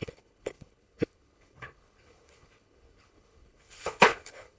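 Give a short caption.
Kitchen knife slicing an onion into rings on a wooden cutting board.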